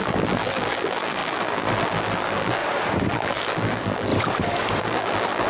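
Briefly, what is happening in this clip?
Surf washing on a beach, with wind buffeting the microphone.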